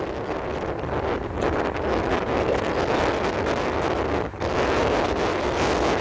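Wind buffeting the microphone and road noise from a moving car: a loud, steady rushing noise that dips briefly about four and a half seconds in.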